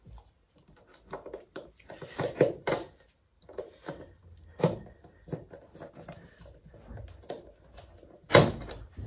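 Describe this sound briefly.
Hand tools and metal engine parts being handled: irregular sharp clicks, clinks and knocks.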